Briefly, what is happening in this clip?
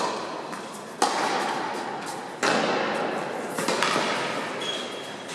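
Tennis ball being struck by rackets and bouncing on an indoor hard court during a rally.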